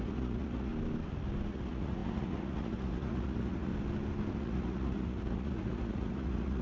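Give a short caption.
BMW R nineT's boxer-twin engine under way.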